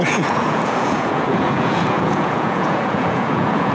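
Steady outdoor background noise, an even hiss, with a brief voice sound just at the start.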